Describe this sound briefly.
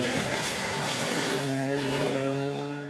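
Mitsubishi Lancer Evo VIII rally car's turbocharged four-cylinder engine running hard as the car drives past on a tarmac stage.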